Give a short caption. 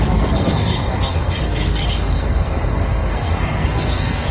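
Outdoor night ambience: a steady low rumble with many short, faint chirps scattered through it and a few sharp clicks.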